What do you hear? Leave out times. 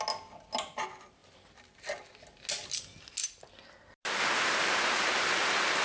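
Metal hand tools clicking and knocking against the drum-brake parking brake shoes and their springs, with a couple of short ringing metal taps.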